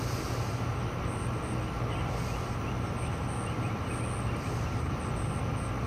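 First-generation Lakewood P-237 box fan, its McMillan motor unoiled, coasting down after being switched off, with a faint, steady low hum.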